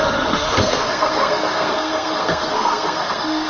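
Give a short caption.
A RepRap-style 3D printer on a Makeblock frame printing.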